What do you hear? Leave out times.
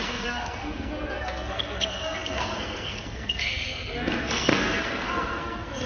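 Badminton rally: sharp racket hits on the shuttlecock and shoes squeaking on the wooden court floor, echoing in a large sports hall, with background voices.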